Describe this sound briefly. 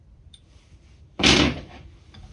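Hands and a screwdriver working on an Air Arms TX200 air rifle laid upside down in its wooden stock, giving small metal clicks, ticks and scrapes.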